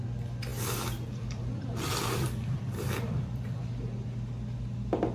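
Ramen noodles slurped from a small bowl held at the mouth, in three short slurps over a steady low hum, then a short knock near the end.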